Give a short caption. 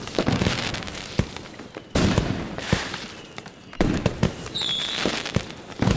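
Fireworks display: a continuous barrage of shell bursts and bangs, many in quick succession, with crackling between them.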